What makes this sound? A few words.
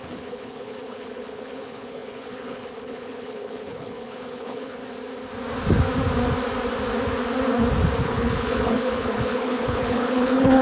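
honeybees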